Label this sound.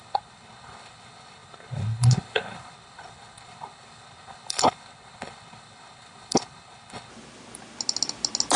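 keyboard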